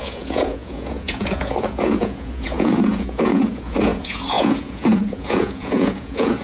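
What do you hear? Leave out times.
Close-up crunching and chewing of chunks of freezer frost in the mouth.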